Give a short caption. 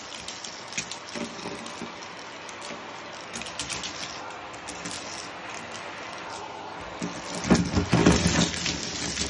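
Vacuum cleaner running, its metal wand sucking up can ring-pulls, sequins and other small hard debris from a rug, with a continuous rush of air. The debris rattles and crunches up the tube in several loud bursts.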